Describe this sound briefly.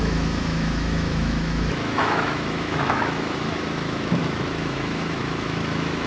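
A small engine running steadily.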